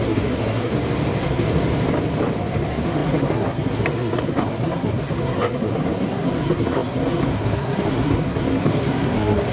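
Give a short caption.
Canal express boat's diesel engine running steadily at speed, with water rushing along the hull and wind on the microphone.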